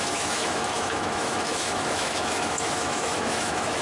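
Ankara cotton fabric rustling softly as it is handled and spread out by hand, over a faint steady hum.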